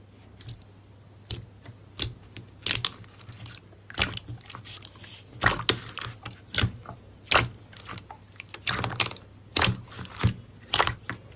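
Thick pink slime being pressed and kneaded by hand in a round plastic tub, giving an irregular run of sharp, wet squishy clicks and pops that start about one and a half seconds in.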